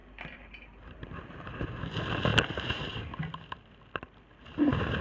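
Hands handling food on steel plates and bowls at a meal: scattered light clicks and rustling, with one sharp clack about two and a half seconds in.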